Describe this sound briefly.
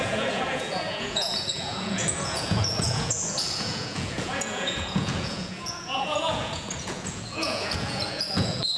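Live basketball game in a gym: the ball dribbling on the hardwood floor, sneakers squeaking and players calling out, all echoing in the large hall.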